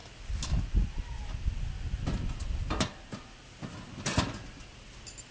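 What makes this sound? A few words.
metal parts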